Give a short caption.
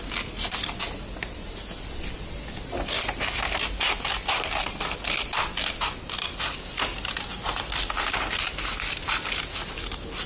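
Scissors cutting through a sheet of paper: runs of short, crisp snips in clusters, with brief pauses between them.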